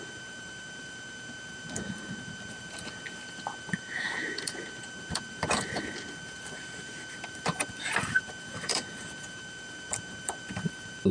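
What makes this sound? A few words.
Lego pieces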